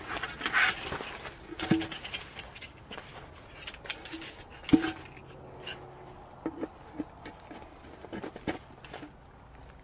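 Rustling of a fabric carry bag as it is opened, then scattered light clicks and knocks as metal poles are handled and fitted into the socket of a round base plate while a piece of camp furniture is assembled.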